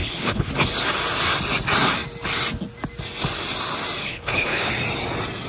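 Vacuum cleaner running, its hose nozzle drawn over car floor carpet: a steady rush of air with a faint motor whine, dropping briefly several times as the nozzle is moved, pressed or lifted.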